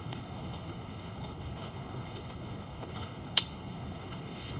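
Hand screwdriver working a screw into the dash bracket: faint scattered ticks and scrapes over a steady low hum, with one sharp click about three and a half seconds in.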